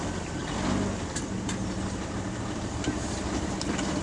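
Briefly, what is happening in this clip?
Small off-road 4x4's engine running steadily at low revs while rock crawling over boulders.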